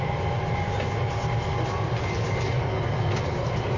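JR East 253-series electric limited express running, heard from inside the car: a steady low rumble of wheels on rail with a faint steady whine and a few light clicks.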